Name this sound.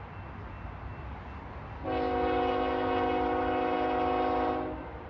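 train horn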